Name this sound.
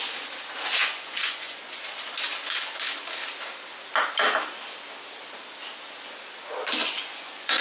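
wrench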